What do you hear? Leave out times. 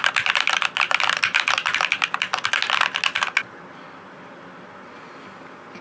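Fast typing on a YMDK SP64 aluminium split mechanical keyboard fitted with Tangerine linear switches, its case damped with tape mods.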